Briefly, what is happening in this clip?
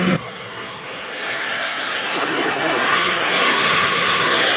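Racing cars' engines at high revs in several cut-together trackside passes: a Mercedes-Benz SLS AMG GT3's V8 and a BMW M3 E36 GTR. Each engine note rises through the gears and sweeps down as the car passes.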